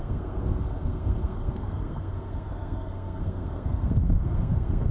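Motorcycle riding at highway speed: steady engine, tyre and wind noise, getting a little louder about four seconds in.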